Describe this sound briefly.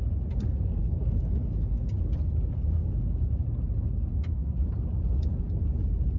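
2019 Honda Ridgeline pickup driving on a gravel road, heard from inside the cab: a steady low rumble of the tyres and road, with scattered ticks.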